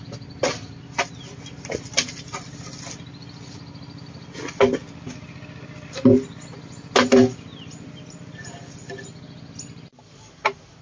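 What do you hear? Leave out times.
Scattered knocks and taps of manual work.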